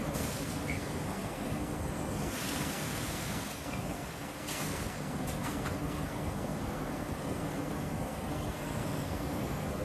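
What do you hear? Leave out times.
Orbital stretch-wrapping machine running, its rotating ring winding plastic film around a coil spring: a steady mechanical drone with a low hum, with short hissing bursts several times.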